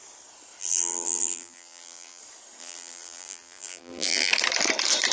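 Cardboard stencil sheets being shifted and rubbed against each other, a rough crackling rustle for the last two seconds or so. About a second in, a short hiss from an aerosol spray-paint can.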